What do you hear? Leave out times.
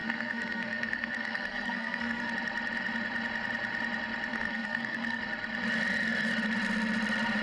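Sport motorcycle engine idling steadily, heard close from a camera mounted on the bike.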